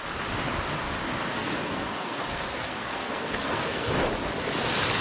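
Sea surf washing against a rocky shoreline, with wind rumbling on the microphone. The sound fades in at the start, and a wave washes up louder about four seconds in.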